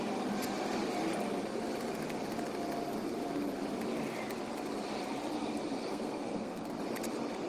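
Steady background noise with a faint hum and a few soft clicks.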